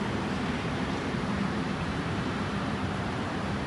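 Steady outdoor background noise in a park: an even hiss with a faint low hum under it and no distinct events.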